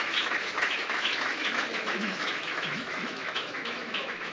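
Audience applauding: many hands clapping in a dense, even spread, with a few faint voices in it about two to three seconds in.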